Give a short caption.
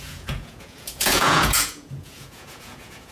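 Hand-held staple gun firing staples through fleece fabric into a fibreglass-covered polystyrene frame.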